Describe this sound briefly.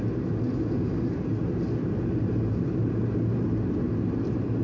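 Car engine and road noise heard from inside the cabin as the car pulls away and accelerates.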